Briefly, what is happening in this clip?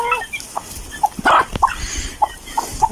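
A flock of hens clucking and squawking while they crowd and peck at scattered feed, with many short sharp pecking clicks.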